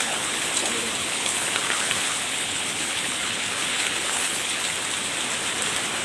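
Steady, even hiss of rain falling on forest foliage.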